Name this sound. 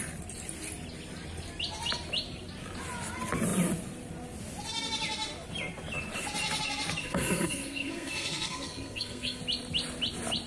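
animal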